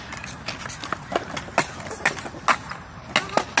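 Small skateboard rolling slowly on concrete, a faint wheel rumble broken by irregular sharp clicks and clacks.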